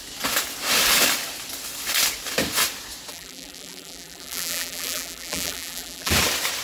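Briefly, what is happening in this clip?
Scattered rustling and crunching.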